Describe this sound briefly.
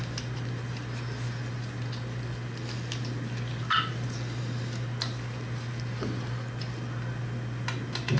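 A few sharp clicks and clinks of small aluminum steam-port adapters and Allen-head bolts being handled and fitted to an LS V8's cylinder heads, spread out over a steady low hum.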